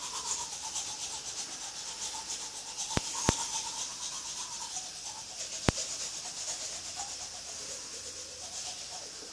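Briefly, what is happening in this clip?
Manual toothbrush scrubbing teeth: a steady scratchy bristle noise.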